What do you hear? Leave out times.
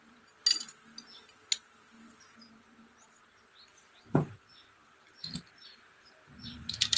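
Scattered light clicks and metallic taps as an LVLP spray gun and its flat metal spanner are handled by gloved hands.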